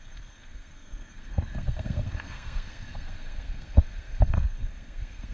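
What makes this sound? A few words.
microphone rumble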